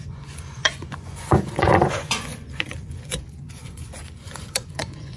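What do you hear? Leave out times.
Hammer striking a chisel to drive out the steel retaining clip of a Spicer U-joint in a Dana 30 front axle shaft yoke: sharp metallic taps at an uneven pace.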